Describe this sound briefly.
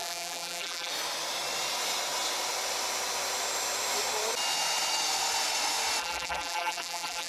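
Portable table saw running and ripping a long wooden board lengthwise.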